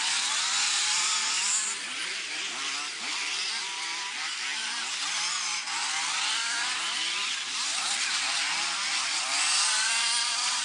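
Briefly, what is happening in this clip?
Several radio-controlled off-road buggies' small two-stroke engines racing, high-pitched and revving up and down over and over as the cars accelerate, brake and pass.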